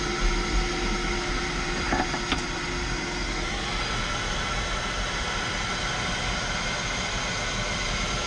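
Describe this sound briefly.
An engine running steadily with an even hum, and a few knocks and rustles from cleaning in the cab.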